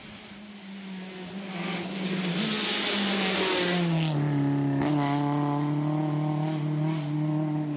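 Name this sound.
rally car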